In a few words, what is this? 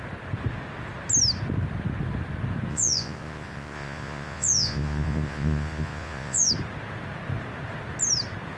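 white-eye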